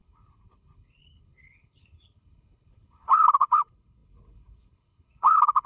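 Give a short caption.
Zebra dove (perkutut) cooing.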